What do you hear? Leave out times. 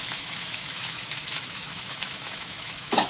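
Rolled chicken sizzling steadily as it pan-fries in a frying pan.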